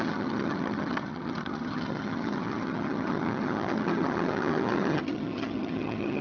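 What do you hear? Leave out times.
Strong wind and rough sea from the deck of a sailing yacht in a storm, the wind buffeting the microphone, with a few sharp knocks. The sound shifts abruptly several times.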